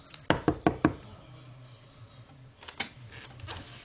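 Four quick knocks on a wooden door, then a few lighter clicks near the end.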